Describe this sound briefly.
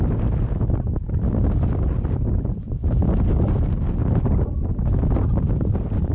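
Strong wind buffeting the microphone.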